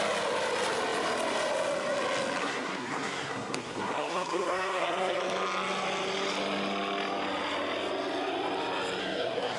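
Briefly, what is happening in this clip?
MD 500 light helicopter's turboshaft engine and rotors running hard through an aerobatic display, with the pitch sliding down and back up as it passes and turns.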